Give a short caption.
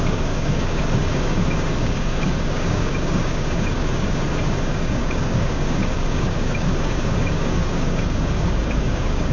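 Heavy rain falling on a car, heard from inside the cabin: a steady hiss with a low rumble underneath.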